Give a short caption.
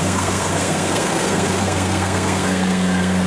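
Kubota DC-70 combine harvester's diesel engine running steadily under load as the machine cuts and threshes rice: a constant low drone over a broad mechanical whir.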